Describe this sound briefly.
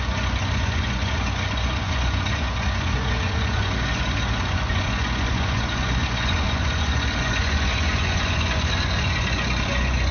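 Ford Model A's four-cylinder flathead engine idling steadily.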